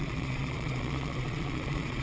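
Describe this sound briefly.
Tour helicopter's engine and rotor running steadily, a constant low drone with a broad rushing noise, heard from inside the open cabin with its doors removed, as the helicopter descends and sets down on the helipad.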